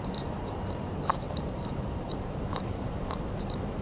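Cat eating from a ceramic bowl: scattered small clicks and crunches, three of them sharper, from about a second in, over steady low background noise.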